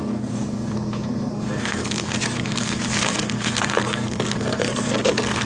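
Thin clear plastic sheets rustling, crinkling and clicking as they are handled and pressed together while being glued into a cube, starting about one and a half seconds in, over a steady low hum.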